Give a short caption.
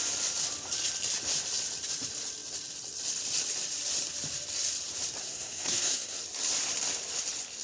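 Clear plastic wrapping crinkling and rustling as it is handled and pulled at around a folded foam mat.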